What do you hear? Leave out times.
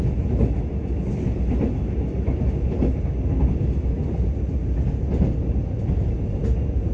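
Mugunghwa-ho intercity train running along the line: a steady low rumble of wheels on rail with faint, irregular clicks.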